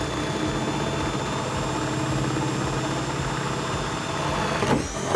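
Cordless drill running steadily with an 11/32-inch bit, drilling out a pilot hole through the two layers of a car's trunk lid. Its motor keeps an even whine, then near the end gives way to a brief louder burst of noise and stops.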